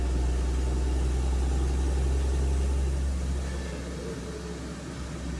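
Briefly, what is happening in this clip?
Engine and road drone of a moving vehicle heard from inside its cab, a steady low rumble.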